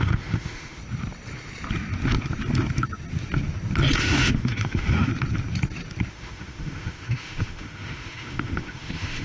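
Feet wading and splashing through a shallow, rocky stream, with irregular thuds and scuffs from the steps. A louder rush of splashing comes a little over three and a half seconds in.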